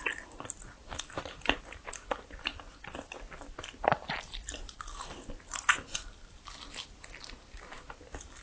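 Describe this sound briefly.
Close-miked biting and chewing of a soft, cream-filled bagel sandwich: wet mouth sounds with many small, irregular clicks and smacks.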